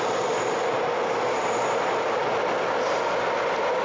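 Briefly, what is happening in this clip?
MTR Island Line metro train running through the underground station behind the platform screen doors: a steady rumble of wheels on rail with a motor whine that slowly rises in pitch.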